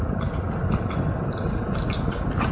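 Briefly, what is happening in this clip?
Low steady room hum with scattered light clicks and ticks.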